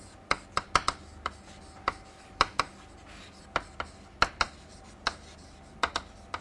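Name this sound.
chalk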